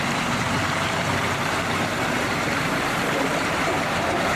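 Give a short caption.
DAF CF concrete mixer truck's diesel engine running steadily as the truck drives past on a gravel track.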